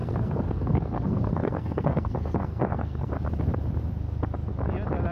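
Wind buffeting the microphone of a moving motorcycle, a loud, steady rush with irregular gusty thumps, over the rumble of the ride.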